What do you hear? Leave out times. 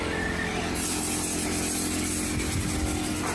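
Radio-controlled cars running on a track.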